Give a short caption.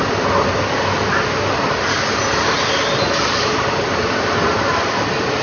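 The Sir William Prescott triple-expansion steam pumping engine running at speed, giving a steady mechanical din.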